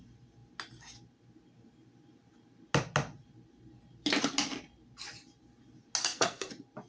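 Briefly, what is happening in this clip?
A measuring spoon and a baking-powder can knocking and clinking against a plastic mixing bowl in a string of separate knocks.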